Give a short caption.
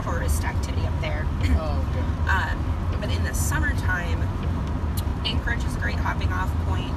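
A woman talking over the steady low rumble of road and engine noise inside a moving Chevrolet van's cabin.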